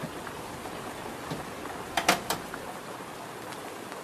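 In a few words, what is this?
rain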